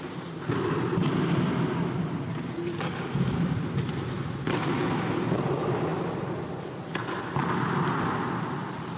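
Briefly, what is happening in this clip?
Aikido practice on mats: frequent thuds of bodies hitting the mat in breakfalls, with bare feet shuffling, over a dense continuous din that echoes in a large hall.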